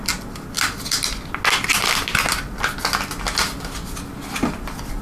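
A small plastic packet crinkling and rustling in irregular crackles as it is opened by hand and a replacement 3D-printer hot end nozzle is pulled out of it.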